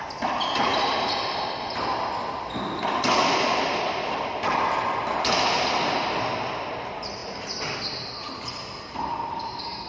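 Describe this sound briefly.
Racquetball rally: the ball repeatedly cracking off racquets and the court walls, each hit ringing with the echo of the enclosed court.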